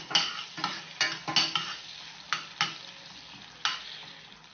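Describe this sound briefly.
A metal fork scrapes and clicks against a stainless steel saucepan as butter is stirred into sizzling caramel with cashews.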